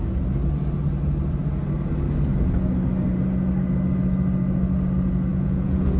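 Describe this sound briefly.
Diesel city bus engine and road noise heard from inside the passenger cabin while underway, a steady drone.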